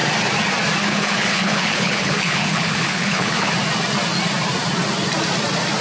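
Steady background hiss with a low, even hum underneath, unchanging throughout.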